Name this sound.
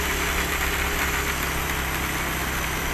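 vehicle engine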